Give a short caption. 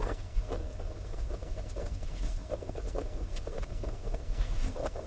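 Fountain pen with a 14-karat gold medium nib writing on lined notebook paper: faint, quick, irregular strokes of the nib sliding across the page as a line of handwriting goes down.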